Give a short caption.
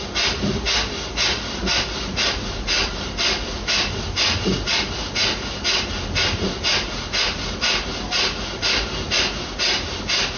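Kapalabhati breathing.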